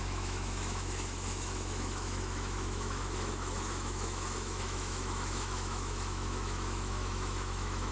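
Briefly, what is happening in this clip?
A farm four-fan cutter machine running steadily under power: a continuous, even engine drone with a churning clatter over it and no change in speed.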